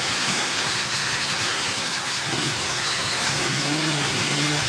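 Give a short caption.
Steady rain pattering on wet pavement and a tarmac road.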